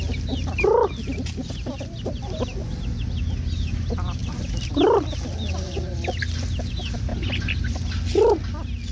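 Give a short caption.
Chickens clucking while feeding.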